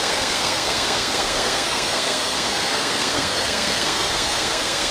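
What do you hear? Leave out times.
Waterfall pouring over rock.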